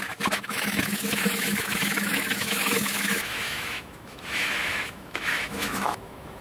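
Brush scrubbing an old leather seat cover, a steady rough hiss that stops about three seconds in. It is followed by a few short rubbing swishes of gloved hands pressing and smoothing the leather.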